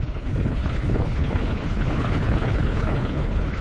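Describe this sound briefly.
Wind rushing over the camera microphone, mixed with the tyre roar and rattle of a mountain bike running fast down a dirt trail.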